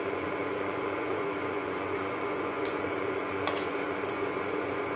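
Gram-flour batter frying in hot oil in a steel pot: a steady soft sizzle, with a few faint crackling pops.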